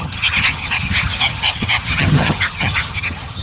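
Bully puppies faintly panting and snuffling as they nose around in the grass, with a soft low thump about two seconds in.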